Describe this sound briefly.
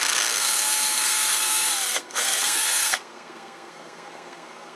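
Small electric screwdriver backing out a screw from a CB radio's case.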